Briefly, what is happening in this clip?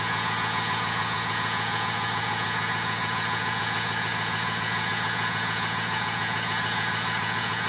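Ford 6.0 Powerstroke V8 turbo-diesel idling steadily at the tailpipe during its cold-start warm-up, after sitting unplugged in freezing weather.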